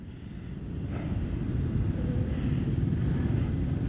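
Suzuki Skydrive Sport scooter ridden in moving traffic: its engine and the wind noise grow steadily louder over the first couple of seconds as it pulls away and picks up speed, then hold at a steady rumble among the surrounding vehicles.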